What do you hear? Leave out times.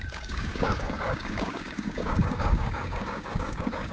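Water trickling and splashing from a self-closing tap while a dog laps at it, with irregular small clicks and splashes.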